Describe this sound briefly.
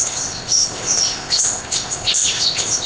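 Hawfinches and tree sparrows calling as they feed at a bird feeder: a steady stream of short, high-pitched chirps and sharp ticking calls, overlapping and irregular.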